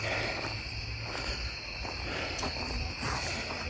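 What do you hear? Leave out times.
Footsteps crunching on playground wood chips, uneven and scattered.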